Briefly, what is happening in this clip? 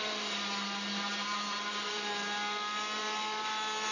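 CNC router spindle running at about 12,000 rpm with a steady whine while its 8 mm two-flute cutter profile-cuts a pine board, chips hissing off the cut.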